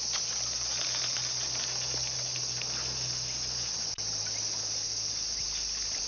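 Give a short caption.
A steady, high-pitched chorus of insects around the water, with scattered small clicks and a low hum beneath it.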